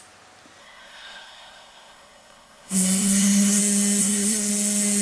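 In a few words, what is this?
voice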